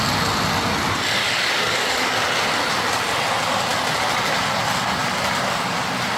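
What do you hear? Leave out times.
OO gauge model diesel multiple units running on DC track, their small electric motors whirring steadily, with faint clicks from wheels crossing rail joints and points.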